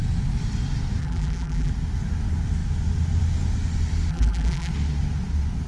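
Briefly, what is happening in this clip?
Road traffic.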